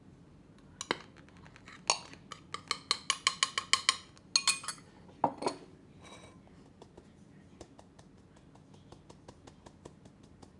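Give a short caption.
Flour being sifted through a metal mesh sieve set on a glass bowl.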